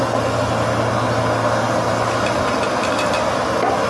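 Hand coffee grinder being tapped and taken apart over a French press: a few light clicks, then one sharp clink near the end, over a steady low hum.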